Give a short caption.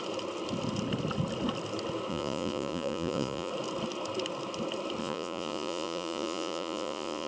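Underwater noise picked up through the camera.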